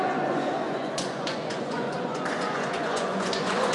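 Indistinct voices and chatter in a large, echoing sports hall, with scattered light knocks and clicks.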